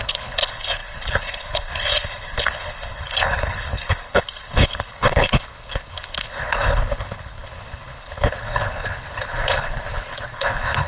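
Clear plastic tackle box being handled: lures clicking and rattling against the plastic compartments as they are picked through, with sharp plastic snaps, the loudest about six and a half and nine and a half seconds in, as the lid and its latches are shut.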